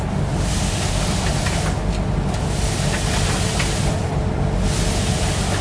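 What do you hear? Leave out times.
Rhythmic rustling hiss from a person wearing a disposable respirator under a fit-test hood.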